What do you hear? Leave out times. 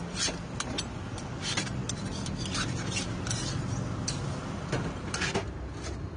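Metal utensils clinking and scraping against small iron pancake pans, with a knife cutting through a folded pancake in its pan: a scatter of sharp clicks and scrapes.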